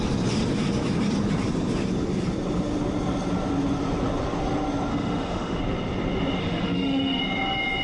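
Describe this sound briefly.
Steam-hauled train, headed by the British Railways Standard 9F 2-10-0 locomotive, approaching and passing.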